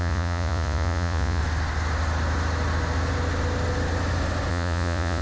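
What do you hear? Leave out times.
Nissan Diesel KG48U truck crane's 12.5 L PF6TB turbocharged intercooled diesel engine pulling hard on the road, with a faint high whine climbing in pitch as it revs.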